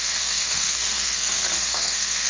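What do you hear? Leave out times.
Steak sizzling in a frying pan, a steady hiss.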